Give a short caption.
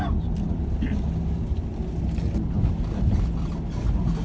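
Vehicle engine running at low speed, a steady low hum heard from inside the cabin.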